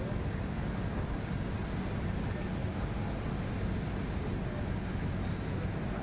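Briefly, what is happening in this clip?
Steady low drone of a car ferry's engines while it is underway, under an even rush of noise.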